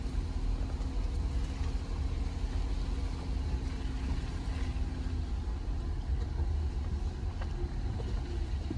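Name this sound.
truck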